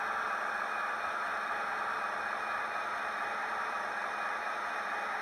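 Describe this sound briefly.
Model train running on the track: a Class 56 locomotive hauling loaded ballast wagons, with a steady whirring of the motor and rattle of wheels on rail, slowly getting quieter.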